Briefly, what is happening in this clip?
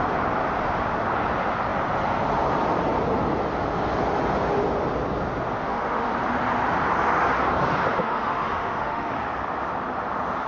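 Road traffic: articulated lorries and cars passing, their tyre noise and diesel engines swelling and fading several times as each goes by.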